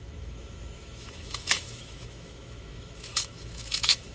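Short, dry tearing sounds: one about one and a half seconds in, then two close together near the end, over a low steady rumble.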